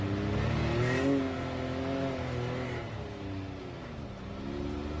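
Side-by-side UTV engine under throttle, revving up to a peak about a second in, easing off, then picking up again near the end.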